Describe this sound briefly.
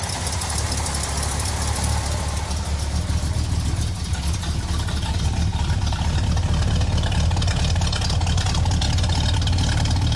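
1969 Pontiac GTO's 400 cubic-inch V8 running at a steady idle, with a low, even exhaust note from its twin tailpipes.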